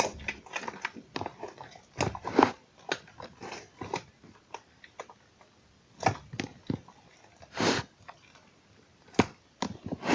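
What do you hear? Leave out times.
Hands squeezing, pressing and pulling a large mass of wet slime, making irregular squishing and sharp popping sounds with short pauses between them.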